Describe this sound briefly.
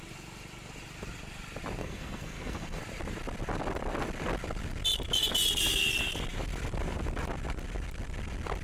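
Town road traffic: vehicles idling and passing around a bus stand.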